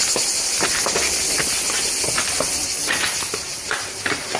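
Footsteps walking at an even pace, about two to three steps a second, under a steady high hiss of cicadas that thins out about three seconds in.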